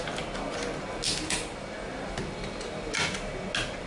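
Short, sharp plastic and metal clicks and taps as fingers handle connectors and parts inside an opened Lenovo IdeaPad 3 14IIL05 laptop during disassembly. They are irregular, with two louder clicks about a second in and again near three seconds.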